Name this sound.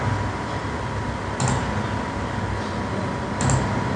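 mouse click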